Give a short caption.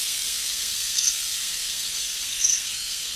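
Outdoor rural ambience.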